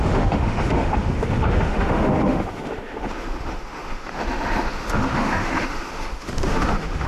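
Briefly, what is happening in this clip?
Wind buffeting the microphone of a bike speeding down a rough dirt trail, with a steady rush of tyres on dirt and constant clattering as the bike hits bumps.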